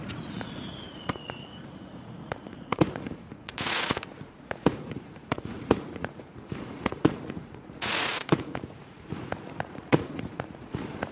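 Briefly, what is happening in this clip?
137-shot multi-caliber consumer fireworks cake firing: a dense run of launch thumps and bursting cracks.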